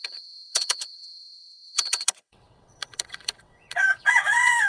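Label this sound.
rooster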